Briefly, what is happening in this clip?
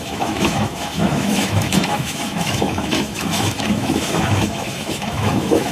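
Hand milking of a Gir cow: milk squirting from the teat in repeated hand strokes, heard as irregular short hissing clicks, with low sounds from the cow underneath.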